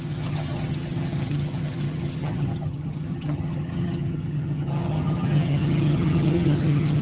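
Truck engine running under load while its hydraulic bale bed spreads a straw bedding bale. The engine gets louder and slightly higher about four and a half seconds in.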